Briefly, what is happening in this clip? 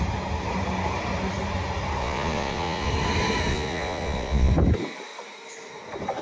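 A train passing close through the station: steady noise from its wheels on the rails and its running gear.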